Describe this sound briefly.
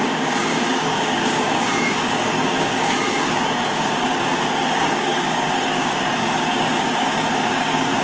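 Loud, steady mechanical drone with several held tones, the running machinery of a butcher's meat-cutting room.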